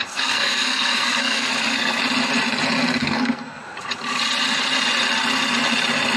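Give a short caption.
A gouge cutting the inside of a spinning acacia bowl on a wood lathe: a steady, rough scraping hiss of shavings coming off.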